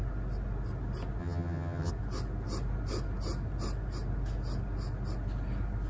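Pencil scratching on drawing paper in a run of about a dozen short sketching strokes, closest together and loudest in the middle, stopping a little over five seconds in.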